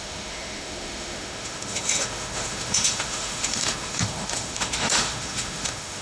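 A door being opened by its brass knob: a run of clicks and rattles from the knob and latch, the loudest about five seconds in.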